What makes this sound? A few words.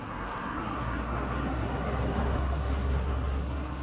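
bus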